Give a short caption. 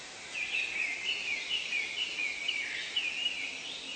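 Several birds calling and singing over a steady background hiss, with overlapping chirps and warbled phrases.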